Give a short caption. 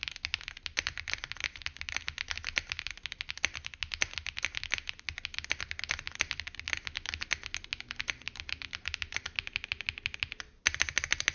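Meletrix Zoom TKL mechanical keyboard being typed on. It has pre-lubed Wuque Studio switches under PBT keycaps on a polycarbonate plate, and is gasket-mounted with poron dampeners.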